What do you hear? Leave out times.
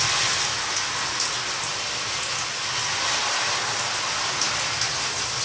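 Handheld shower spray hissing steadily onto a blue-and-gold macaw and the plastic bucket it stands on, with a few brief louder flurries, about three, as the macaw flaps its wet wings in the water.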